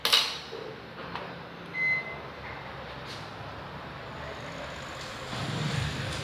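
Microwave oven power plug pushed into the socket with a sharp click, then a single short high beep from the microwave about a second and a half later. A steady low hum runs underneath and swells for a moment near the end.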